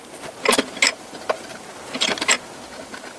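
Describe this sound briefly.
Hand-tapping a threaded hole with a spiral flute tap, turned with an adjustable wrench in a drill press tap guide: irregular clicks, ticks and small metal-on-metal scrapes as the tap cuts and the wrench shifts.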